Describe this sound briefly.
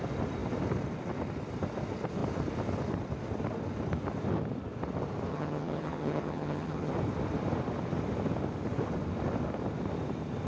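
Steady wind buffeting the microphone, mixed with the road and engine noise of the moving vehicle carrying it.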